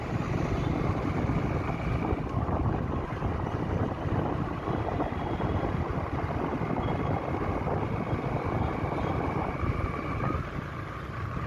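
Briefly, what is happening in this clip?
Two-wheeler engine running under way, with road and wind noise rushing past.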